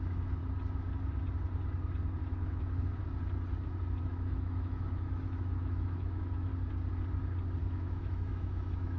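Truck's diesel engine idling steadily, a constant low hum heard from inside the cab.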